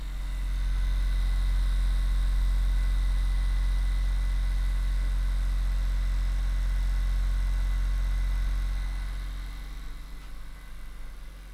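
Handheld percussion massage instrument pressed against the lower back, its motor running with a steady low hum. It starts about half a second in and winds down about eight and a half seconds in.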